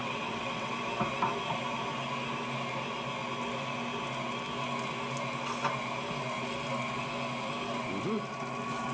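KitchenAid stand mixer running steadily at an even pitch, driving its meat grinder attachment as pork and chicken are fed through and ground.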